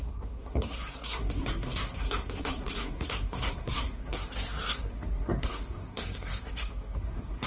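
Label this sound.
spoon stirring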